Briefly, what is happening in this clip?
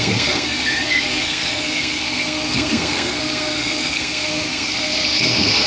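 Diesel engine of a truck-mounted concrete pump running steadily.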